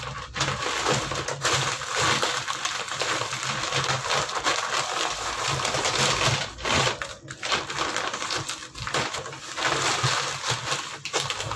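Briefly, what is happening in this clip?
Sheets of newspaper rustling and crinkling as they are handled, folded and pressed around a packet.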